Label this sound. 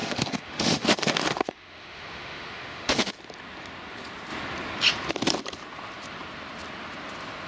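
buzzard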